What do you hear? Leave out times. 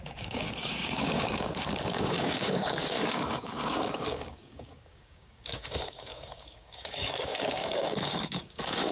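Tomica die-cast toy trucks and buses being pushed along a wooden floor and handled: rolling, scraping and clicking of the small models in irregular stretches with short pauses.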